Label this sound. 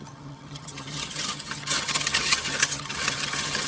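paper bag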